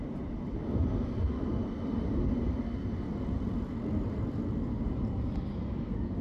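A West Midlands Metro CAF Urbos 3 tram running along street track, heard as a steady low rumble over city-street background noise.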